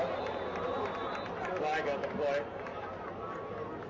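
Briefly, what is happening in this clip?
Football stadium crowd.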